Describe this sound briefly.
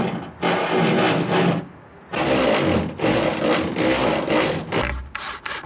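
Wood scraping in repeated strokes.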